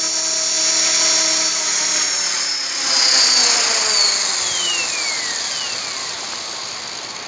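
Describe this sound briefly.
Electric Trex 450 PRO RC helicopter with a five-bladed main rotor hovering, its motor making a steady high whine over the rotor buzz.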